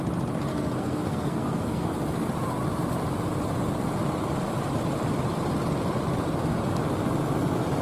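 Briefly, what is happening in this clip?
Steady drone of fishing-boat engines running, blended with the wash of surf.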